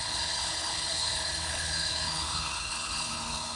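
450-size radio-controlled helicopter in an Airwolf scale body flying low, its motor and rotors running with a steady whine.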